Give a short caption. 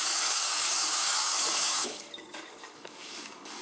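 Kitchen faucet running into a stainless steel sink while a hand is rinsed under the stream.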